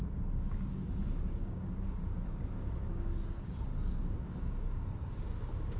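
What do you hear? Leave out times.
Steady low outdoor rumble.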